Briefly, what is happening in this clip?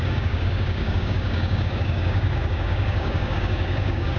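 Steady low rumble of an approaching freight train's lead diesel locomotives (SD70ACe, ES44DC and GP38-2), not yet in sight.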